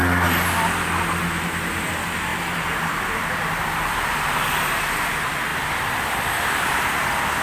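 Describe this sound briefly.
Motor vehicle engine noise.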